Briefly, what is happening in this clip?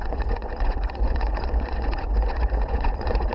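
Mountain bike ridden over a gravel track, heard from a camera mounted on the bike. Wind rumbles steadily on the microphone, under a continuous crunch and rattle from the tyres and the bike.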